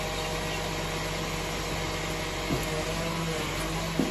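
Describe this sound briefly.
Rear-loading garbage truck running with its hydraulic bin lifter raising a large four-wheeled wheelie bin, tipping it into the hopper and lowering it again. The steady engine and pump drone shifts as the lifter moves, with a few sharp clanks of the bin against the lifter.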